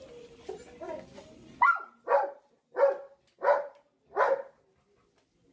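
Belgian Malinois barking five times in quick succession, about one bark every two-thirds of a second, starting about one and a half seconds in.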